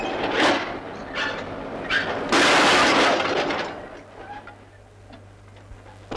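Broken glass bottles crashing and rattling as they are dumped onto a heap. There are a few short crashes, then a long loud cascade about two and a half seconds in that dies away. Another continuous pour of glass starts near the end.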